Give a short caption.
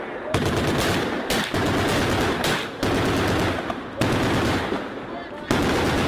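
Close, loud automatic gunfire in long bursts of rapid shots, one burst after another with only brief breaks between them.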